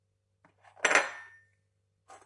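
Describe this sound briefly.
A metal spoon clinking against a plastic jug as a spoonful of flour is tipped into the baghrir batter.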